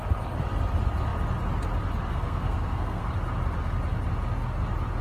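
Chevrolet 2500 pickup's engine idling, a steady low rumble heard from inside the cab.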